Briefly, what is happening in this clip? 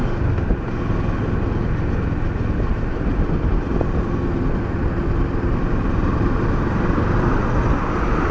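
Kawasaki Versys 650's parallel-twin engine running as the motorcycle rides along the road, with wind and road noise over it.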